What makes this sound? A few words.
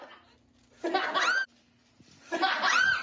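goat sound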